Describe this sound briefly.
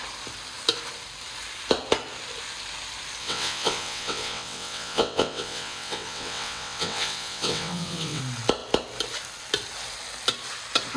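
Chicken fried rice sizzling in a wok as it is stirred and tossed with a metal spatula.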